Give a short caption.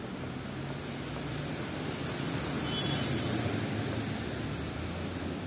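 Street traffic on a wet road: engines running low in slow traffic.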